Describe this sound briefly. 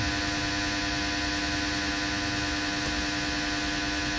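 Steady, faint electrical hum with a buzzy edge, unchanging throughout.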